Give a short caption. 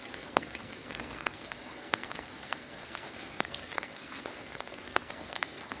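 Heavy rain falling steadily, with frequent sharp ticks of drops hitting nearby surfaces.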